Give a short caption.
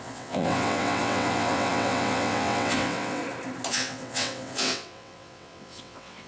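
Miele W 425 front-loading washing machine running with a steady hum.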